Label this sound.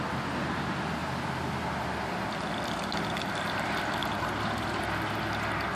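pouring liquid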